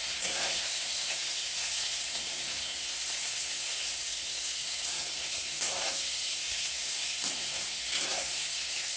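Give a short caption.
Okra and sliced onions frying in oil in a metal kadhai, sizzling, while a perforated metal spoon stirs them with scattered scrapes and knocks against the pan.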